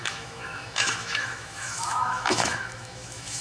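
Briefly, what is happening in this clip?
Hands kneading a soft minced-chicken mixture with cheese slices on a steel plate: quiet squishing with a handful of sharp taps and clicks.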